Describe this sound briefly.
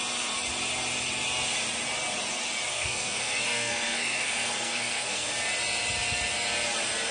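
Steel putty knife scraping and spreading wall filler across a rough concrete wall, a continuous rasping rub over a steady hiss.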